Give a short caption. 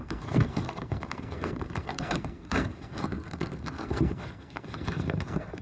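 Cardboard scenery pieces of a Playmobil Pirates advent calendar being handled and pressed together by hand: irregular rustling, scraping and small taps.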